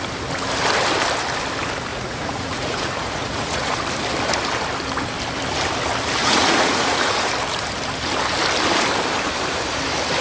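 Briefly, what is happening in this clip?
Sea waves washing in.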